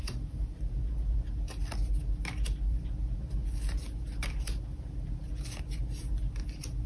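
Tarot cards being handled, turned over and laid down: a string of soft, irregular taps and slides, about a dozen, over a low steady hum.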